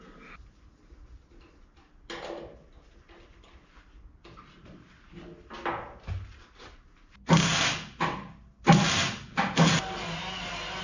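Sheet-metal parts being handled with a few light knocks and rattles, then a handheld power tool run in two short loud bursts and then kept running steadily for the last second or so.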